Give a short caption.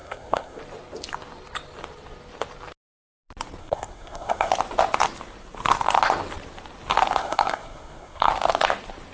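A slate pencil being bitten and chewed.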